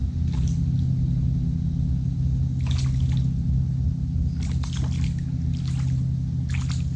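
A hooked perch splashing at the water's surface as it is played in on a float rod: a series of short, irregular splashes.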